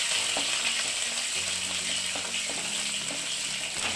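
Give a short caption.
Chopped green bell pepper sizzling in hot mustard oil in a kadai, with a steady frying hiss and the light scrape and tap of a wooden spatula stirring it.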